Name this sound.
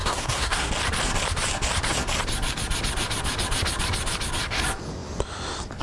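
sandpaper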